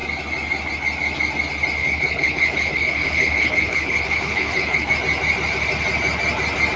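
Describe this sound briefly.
Heavy diesel engine of a motor grader idling steadily.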